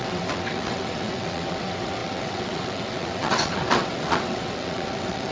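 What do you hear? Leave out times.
A steady mechanical hum carrying one fixed tone runs throughout.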